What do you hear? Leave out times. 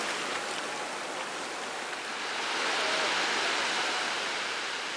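Sea surf.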